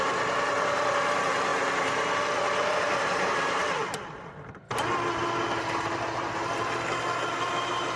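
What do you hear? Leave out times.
Electric cable winch hauling a dolly loaded with six 30 kg bags of concrete, about 200 kg in all, up a wooden incline on steel wire rope: a steady motor whine with gear noise.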